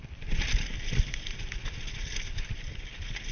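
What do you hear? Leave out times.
Mountain bike riding fast down a rough gravel and rock trail: tyres crunching over the surface, the bike rattling, and knocks over bumps, with wind rumbling on the camera microphone.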